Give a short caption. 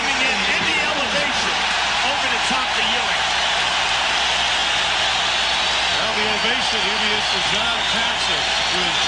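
Basketball arena crowd noise from a game broadcast: a steady din of many voices.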